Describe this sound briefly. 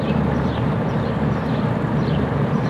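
Small rock waterfall splashing steadily into a pond.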